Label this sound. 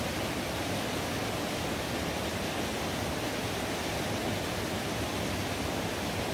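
waterfall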